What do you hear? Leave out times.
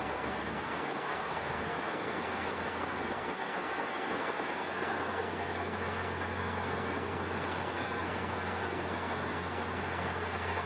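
Borewell drilling rig running: a deep, steady engine drone under a loud rushing noise.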